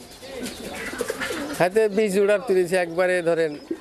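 Domestic pigeons cooing, with a man's voice talking over them for the second half.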